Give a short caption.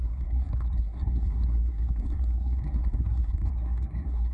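Loud, steady low rumble of wind buffeting and trail vibration on a riding mountain biker's camera microphone, with a few faint knocks from the bike on the dirt singletrack.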